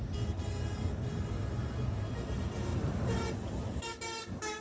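Steady low rumble of engine and road noise inside a moving bus, with vehicle horn toots: a fainter held toot near the start, a short one past halfway, and two loud short blasts near the end.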